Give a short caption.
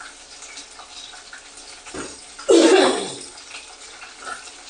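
Water running from a kitchen tap on and off.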